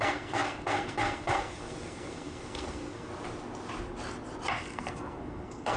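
A chef's knife cutting a fresh lemon in half on a wooden cutting board, with one sharp knock as the blade meets the board about four and a half seconds in. A regular soft tapping, about two and a half strokes a second, is heard at the start and again near the end.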